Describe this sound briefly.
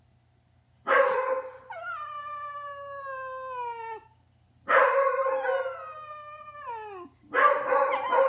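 Dogs howling, a beagle and a Boston Terrier trying to copy it.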